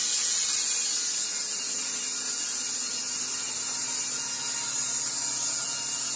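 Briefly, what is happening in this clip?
Horizontal band sawmill running and cutting a log: a steady machine hum with a strong high hiss from the blade in the wood.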